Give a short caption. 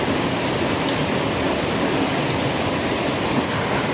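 A stream's water rushing steadily over rocks.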